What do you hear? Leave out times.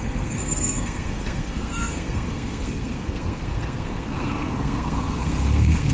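City road traffic: steady street noise.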